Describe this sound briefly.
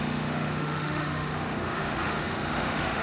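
A machine running steadily.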